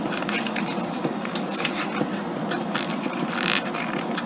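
Metal tweezers scratching and ticking against a paper sticker on a planner page, trying to lift off a misplaced sticker. The sound is light, irregular scratches and ticks, with a brief longer scrape about three and a half seconds in.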